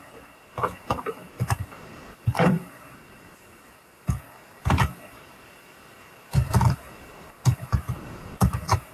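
About a dozen irregular clicks and taps of a computer mouse and keyboard in use, with a few heavier knocks among them.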